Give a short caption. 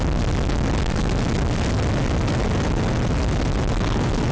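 Heavy wind buffeting the microphone on a motorboat under way, over the boat's engine and the hull on choppy water.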